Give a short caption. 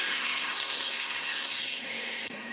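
Spindle moulder (wood shaper) cutting a wooden board.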